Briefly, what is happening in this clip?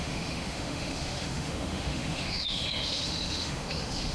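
Birds calling, with several clusters of high chirps and quick trills over a steady low background hum.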